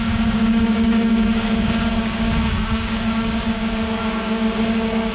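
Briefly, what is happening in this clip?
A long-range quadcopter in a steady hover.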